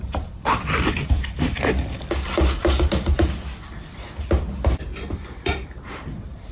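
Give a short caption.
Foil lid being peeled off a plastic yoghurt cup: a run of crinkles and small clicks, with light knocks as the cup is handled on the table.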